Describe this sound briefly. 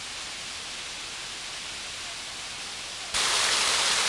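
A softer steady hiss.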